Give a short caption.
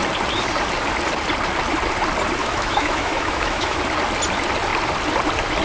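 A stream trickling steadily, with brief high ticks of water here and there.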